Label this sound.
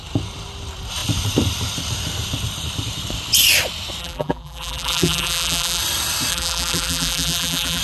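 cordless drill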